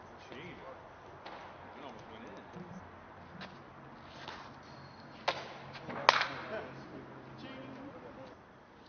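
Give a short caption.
Sharp impacts of a thrown disc golf disc landing.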